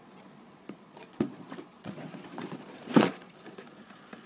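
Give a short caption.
Cardboard shoeboxes being handled: scattered light taps and scrapes of cardboard.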